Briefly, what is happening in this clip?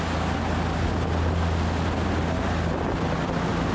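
A tour boat's engine running steadily with a low hum, under wind buffeting the microphone and water rushing along the hull.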